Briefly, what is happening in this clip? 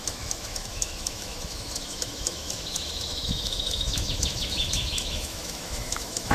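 LGB G-scale model train of Rhaetian Railway cars running round a garden-railway loop.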